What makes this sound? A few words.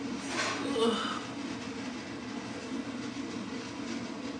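hum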